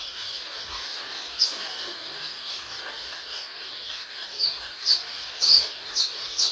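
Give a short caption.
A brood of newly hatched deshi (native) chicken chicks peeping continuously in high notes.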